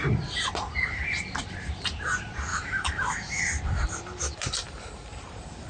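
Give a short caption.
Small birds chirping, with scattered sharp clicks and taps.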